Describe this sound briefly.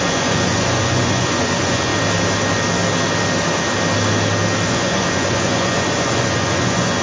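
CNC machining center milling hardened SKD61 tool steel (43 HRC) with a small MOLDINO end mill at 8,000 rpm.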